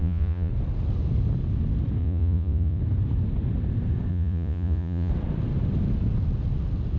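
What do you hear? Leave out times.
Wind noise from the airflow of paraglider flight buffeting the camera microphone: a loud, steady low rumble.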